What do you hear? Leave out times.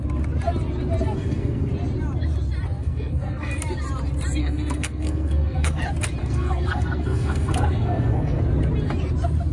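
Indistinct chatter and laughter of a group of teenagers inside a charter coach bus, over the bus's steady low engine and road rumble.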